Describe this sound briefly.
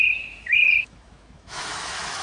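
Small birds singing in short repeated chirping phrases, the last few a quick run of clear notes.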